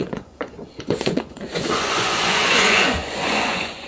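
A curtain being drawn open along its ceiling rail: a few small clicks and knocks, then a rough sliding swish of fabric and runners from a little under two seconds in, fading just before the end.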